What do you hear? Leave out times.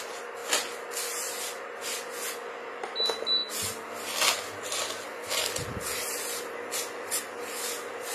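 A silicone spatula stirring and pressing dry strands of vermicelli roasting in ghee in a non-stick pan: short, irregular scraping rustles over a faint steady hum.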